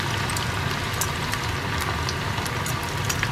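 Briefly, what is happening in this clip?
Batter-coated chicken pieces deep-frying in hot oil in a kadai: a steady sizzle with many small crackles and pops.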